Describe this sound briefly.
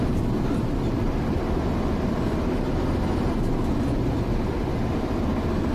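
Steady road and engine noise inside a car's cabin while cruising on an expressway.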